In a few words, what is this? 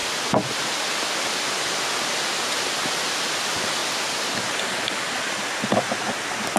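hatchet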